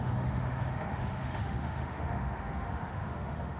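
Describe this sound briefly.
Strong wind buffeting the microphone over the steady rumble of road traffic on the bridge deck.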